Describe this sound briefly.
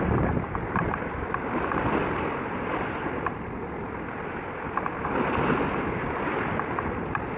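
Wind buffeting the microphone.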